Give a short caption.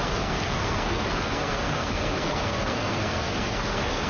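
Loud, steady static hiss like white noise, unchanging throughout.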